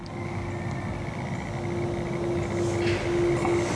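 A steady engine-like drone, one held tone over a low rumble, slowly growing louder.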